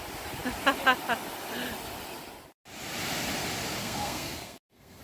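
Steady noise of ocean surf washing on the beach, with a few short vocal sounds about half a second in. The sound cuts out abruptly twice, about halfway through and near the end.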